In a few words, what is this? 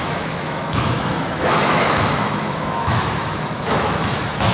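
basketball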